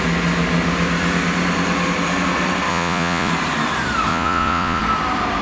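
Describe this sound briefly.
Diesel multiple-unit passenger trains running along the station tracks.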